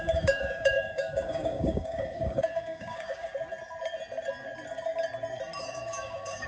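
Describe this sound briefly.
Flock of sheep with bells.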